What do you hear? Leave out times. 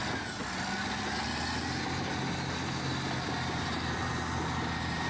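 Caterpillar D6 bulldozer's diesel engine running as the crawler drives, its steel tracks clattering.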